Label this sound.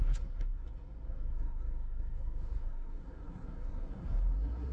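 van engine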